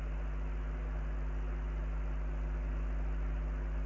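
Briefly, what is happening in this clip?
Steady electrical hum with several constant tones and a faint background hiss, unchanging throughout, with no distinct events.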